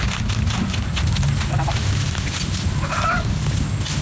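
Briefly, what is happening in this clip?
Chickens clucking a few times, over frequent sharp crackles and snaps of dry leaves and bamboo twigs.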